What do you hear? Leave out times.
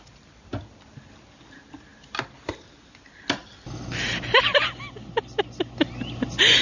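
Sparse light clicks and taps of a plastic spoon against a plastic bowl at a baby's high chair.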